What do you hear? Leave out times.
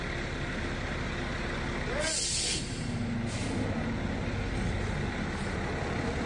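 Slurry seal truck's diesel engine running steadily.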